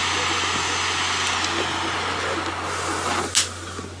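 Butane lighter's gas flame hissing steadily while lighting a cigar, fading out after about three seconds, then a single sharp click of the lighter.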